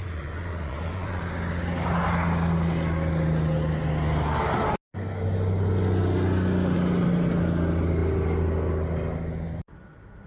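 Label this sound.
semi truck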